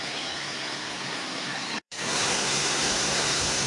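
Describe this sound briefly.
Steady rushing of water from a rocky hill stream and monsoon waterfall.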